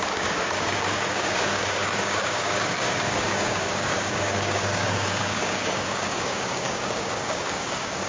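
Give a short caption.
Model trains running on a model railway layout: a steady whirring, rattling noise of the small motors and wheels on the track.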